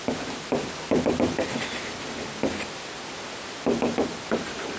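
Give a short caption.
Chalk writing on a blackboard: faint, scattered short taps and scrapes.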